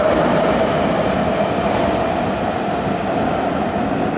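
A Sakura-dori Line subway train running away from the platform into the tunnel as it leaves out of service. Its rumble and a steady whine slowly fade.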